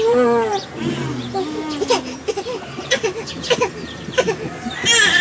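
A goat bleating: a wavering call at the start and a lower one about one and a half seconds in, with a string of short high chirps in between, then another long wavering call near the end.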